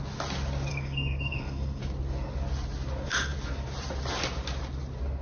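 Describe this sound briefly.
Wire snips cutting through artificial flower stems.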